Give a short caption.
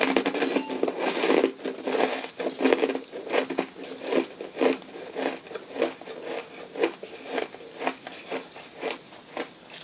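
Shaved ice being bitten and chewed right at a clip-on microphone: rapid, crisp crunching.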